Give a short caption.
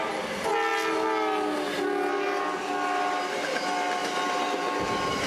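Passing passenger train sounding its multi-chime air horn in several long blasts, the chord dropping in pitch as the train goes by, with the wheels clacking over the rails.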